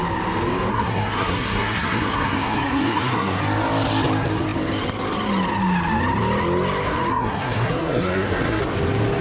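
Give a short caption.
Cars doing donuts and burnouts: the tyres squeal without a break while the engines rev up and down over and over.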